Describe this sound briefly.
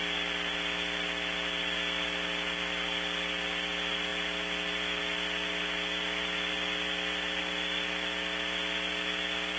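Steady electrical hum with several fixed tones under an even hiss, from a nest-cavity camera's microphone feed.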